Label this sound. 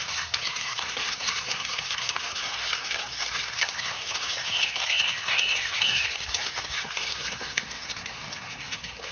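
fountain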